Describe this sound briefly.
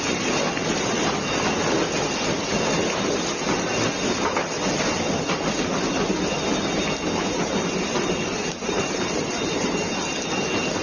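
Heavy hail pelting down, a loud dense continuous clatter.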